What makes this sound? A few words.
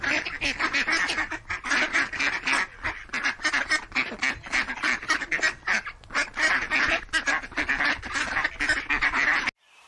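waterfowl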